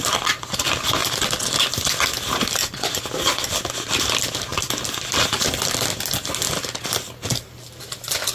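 Packaging crinkling and rustling in the hands as items are handled and packed, a dense run of irregular crackles that thins out near the end.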